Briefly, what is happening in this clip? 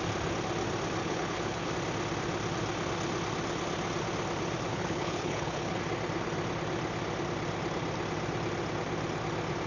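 VW Amarok's engine idling steadily as the ute creeps down a steep, eroded drop.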